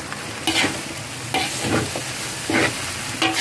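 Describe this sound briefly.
A metal spatula scraping and knocking against a metal wok in irregular strokes as fried rice is tossed and turned, over a steady sizzle of frying.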